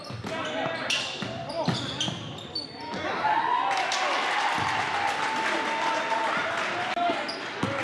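A basketball bouncing on a hardwood gym floor as players move, with repeated sharp knocks and short high squeaks of sneakers, under players and spectators shouting.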